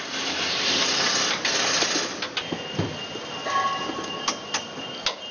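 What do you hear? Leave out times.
Bus assembly-line workshop noise.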